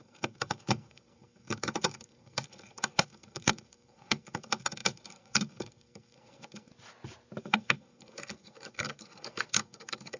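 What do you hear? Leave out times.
Shattered iPhone 12 back glass being pried and scraped off the frame with a small hand tool: a continuous irregular run of sharp clicks, ticks and crackles as pieces of glass break and scrape free.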